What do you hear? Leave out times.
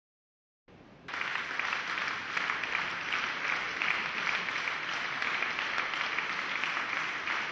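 Concert-hall audience applauding to greet the conductor before a symphony.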